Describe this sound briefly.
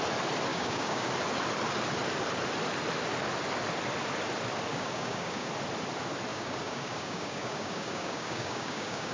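Rushing water of a small mountain waterfall and the rocky creek below it, a steady hiss.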